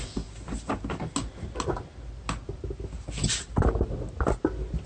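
Scattered small plastic clicks and knocks from a plastic battery box being handled and fitted onto a kayak track mount, with two sharper knocks a little under four seconds in.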